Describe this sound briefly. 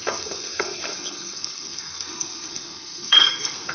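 Sliced shallots and green chilli frying in hot oil, a steady sizzle.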